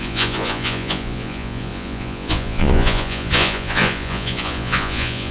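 Footsteps and scattered clicks on a hard floor as someone walks through a small room, with a heavy thump about two and a half seconds in and a sharp knock just after.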